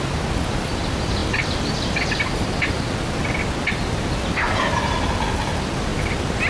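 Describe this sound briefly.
Wild turkey calling.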